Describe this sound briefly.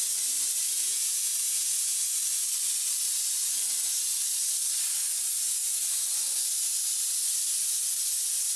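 Eumax SJ6-4LG steam cleaner's spray gun blowing a continuous jet of steam from its 6-bar boiler: a steady, loud hiss.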